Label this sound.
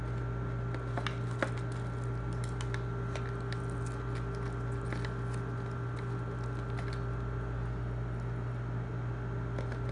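machine hum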